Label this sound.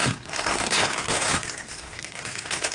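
plastic bag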